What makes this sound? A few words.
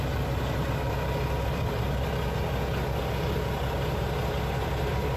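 truck engine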